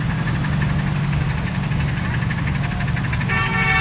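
1/8-scale live-steam model of Union Pacific 844, a 4-8-4, working uphill, its exhaust beating in a fast, steady rhythm over a low rumble. About three and a half seconds in its whistle sounds, a steady chord held to the end.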